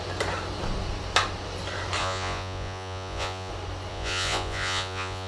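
A metal spoon stirring soft rice in a metal pressure cooker: about five sharp clinks of the spoon against the pot, with softer scraping through the rice between them.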